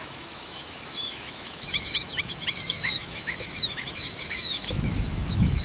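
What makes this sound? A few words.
birds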